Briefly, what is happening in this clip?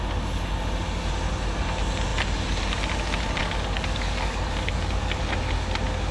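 Cat 568 shovel logger's diesel engine running steadily under working load, with a faint steady whine and scattered knocks and clunks from the machine at work.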